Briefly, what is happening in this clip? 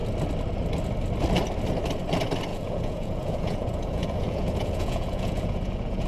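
Engine of a small open cart running steadily as it drives over rough grass and gravel, with short knocks and rattles from the body and windshield over bumps.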